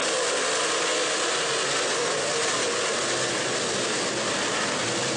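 Dirt late model race cars' V8 engines running hard on a dirt oval: a loud, steady roar whose pitch rises and falls a little as the cars go through the turn and onto the straight.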